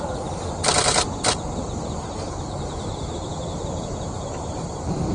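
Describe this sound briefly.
Common kingfisher threat calls in a territorial dispute.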